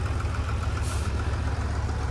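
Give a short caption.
Douglas TBL280 towbarless pushback tractor's engine idling steadily, with a deep, even drone.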